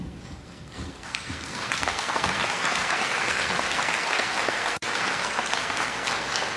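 Audience applauding, building from about a second in to steady, dense clapping, with a momentary dropout about four and a half seconds in.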